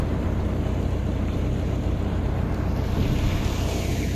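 Steady wind noise buffeting the microphone, a low rumble with no sudden events.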